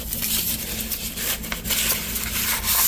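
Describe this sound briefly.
Rolled paper poster rustling and crinkling in the hands as tape is pulled off it.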